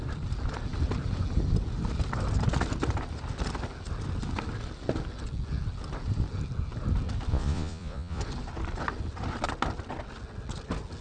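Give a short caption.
Mountain bike rolling down a dirt trail: a steady rumble from the tyres, with the bike rattling and knocking many times over bumps.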